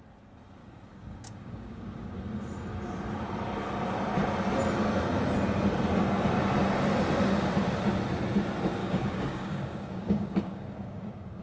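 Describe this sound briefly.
Diesel passenger train passing over the level crossing.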